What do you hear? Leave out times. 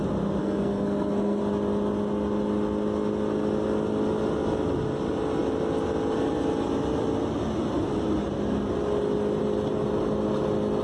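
Mazda MX-5 Miata's 1.6-litre four-cylinder engine under hard track driving, heard from inside the cabin, held at high, fairly steady revs with wind and tyre noise.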